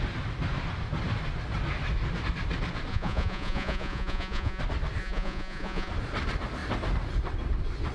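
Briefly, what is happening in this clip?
Victorian Railways R class 4-6-4 steam locomotive R761 running at speed.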